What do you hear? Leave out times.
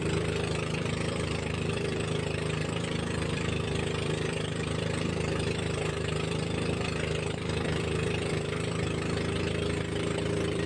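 Outrigger fishing boat's engine running steadily while the boat is under way, at an even, unchanging pitch.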